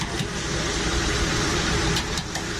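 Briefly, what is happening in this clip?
Steady loud drone of a food stall's extractor fan over the hiss of a deep fryer.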